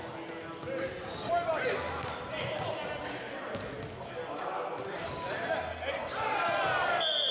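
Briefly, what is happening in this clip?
Basketballs bouncing on a hardwood gym floor during shooting practice, with short sneaker squeaks and players' voices echoing in a large hall.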